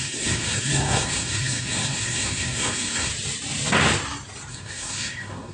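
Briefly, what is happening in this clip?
Whiteboard eraser rubbing across a whiteboard in repeated wiping strokes.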